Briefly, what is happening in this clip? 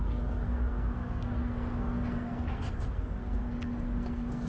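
Steady low rumble of street traffic, with a constant low hum running under it.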